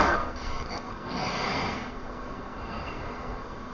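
A hot air rework station blowing steadily, then cutting off abruptly a fraction of a second in. After that it is quiet apart from soft breaths about a second in.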